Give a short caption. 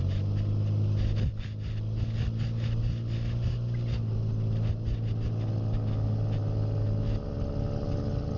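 Off-road buggy engine running under load, its pitch climbing, holding and dropping several times as it accelerates and eases off. A constant rattle and clatter of loose parts runs alongside it.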